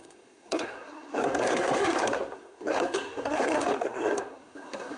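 Electric domestic sewing machine stitching in two short runs with a brief pause between, after a sharp click just under a second in. It is sewing a line of stitches across an elastic ear loop to lock it into a fabric mask.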